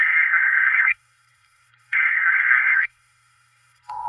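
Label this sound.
emergency alert tone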